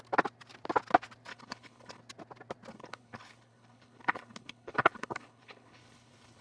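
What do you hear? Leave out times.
Wet feather-finish concrete underlayment being spread over a countertop with a trowel and gloved hands: irregular soft clicks and knocks.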